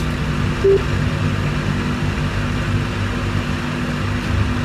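Steady electrical hum and hiss from a speaker wired to an iPhone through a Lightning-to-3.5 mm adapter cable. A sharp click comes just after the start as the cable's Lightning plug is pulled and replugged, and a short low beep sounds about a second in.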